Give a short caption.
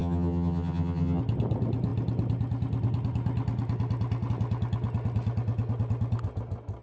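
Royal Enfield Bullet 350 BS6's fuel-injected single-cylinder engine running loud through an aftermarket bend pipe, with its idle still set high.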